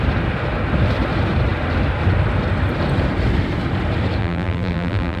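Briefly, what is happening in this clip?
Steady road noise inside a moving car: tyre and engine rumble with wind noise.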